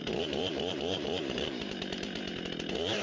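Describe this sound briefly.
Petrol chainsaw idling and being blipped up and down through repeated short revs.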